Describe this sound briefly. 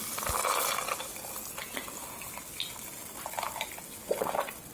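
Canada Dry ginger ale poured from a can over ice into a stainless-steel cup.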